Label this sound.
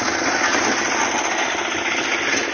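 concrete mixer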